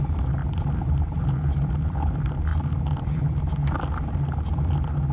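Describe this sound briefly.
Road bike riding along a paved road: a steady low rumble of wind and road vibration on a camera mounted low by the front wheel, with scattered light clicks and rattles.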